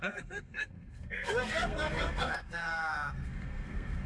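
Low, steady rumble of a car being driven, heard from inside the cabin, growing louder about one and a half seconds in, under men's voices and laughter.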